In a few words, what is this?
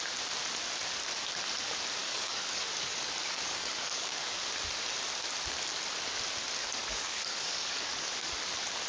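hiss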